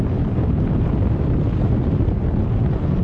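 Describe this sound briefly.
Steady wind rush on the microphone over the low rumble of a car driving along a road, with no clear engine note.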